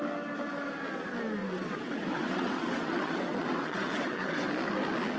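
A steady high engine note slides down in pitch about a second in. It gives way to several racing motorcycles revving and shifting at once, their rising and falling engine notes overlapping.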